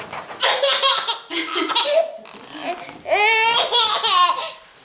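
A toddler laughing in several short bursts, then one long, high-pitched pulsing laugh about three seconds in.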